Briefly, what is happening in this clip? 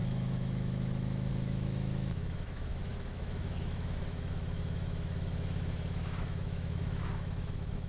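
Harley-Davidson V-twin engine running under way. Its note drops and rises a few times with throttle and gear changes, over a steady rush of road and wind noise.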